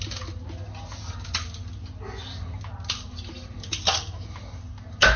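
Razor blade scraping and prying a strongly stuck ABS print and its brim off a 3D printer bed plate in short, quick scratching strokes. One louder sharp crack comes about four and a half seconds in.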